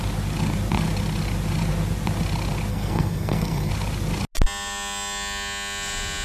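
A cat purring, a steady low rumble, for about five seconds. It then breaks off, and a loud struck note rings out and fades over about a second, leaving a faint held tone.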